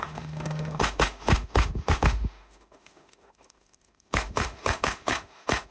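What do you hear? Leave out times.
Pistol shots fired rapidly in strings by a competitor shooting a USPSA stage.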